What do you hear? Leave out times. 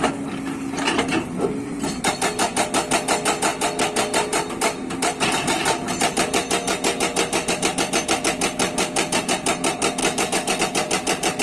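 Hydraulic rock breaker on a JCB tracked excavator hammering rock in a fast, even stream of blows, over the excavator's running engine.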